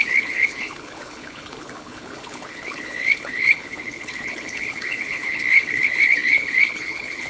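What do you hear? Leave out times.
Kajika frog (Buergeria buergeri) calling in breeding season.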